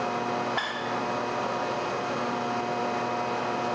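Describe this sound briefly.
Table saw running and ripping the rounded edges off 2x4 lumber, the blade cutting steadily through the wood over a constant motor hum.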